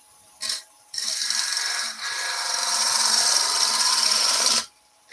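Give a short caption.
Wood-turning gouge cutting a long spinning wooden spindle on a lathe.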